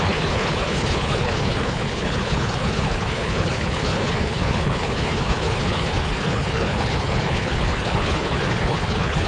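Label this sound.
waterfall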